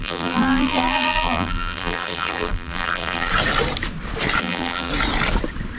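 A single quavering bleat from a sheep or goat-like farm animal, about a second and a half long, near the start. Lower-level mixed noise follows it.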